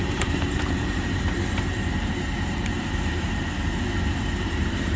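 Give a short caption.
Steady mechanical hum in the background, with a few sharp clicks from pliers twisting a steel wire clamp tight around a radiator's plastic tank.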